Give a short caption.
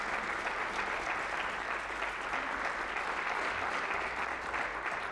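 Audience applauding steadily, a dense unbroken clapping that holds at the same level throughout.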